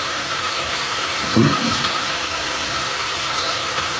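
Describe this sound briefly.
Chopped onion, habanero pepper and garlic sizzling steadily as they fry in oil in a pot.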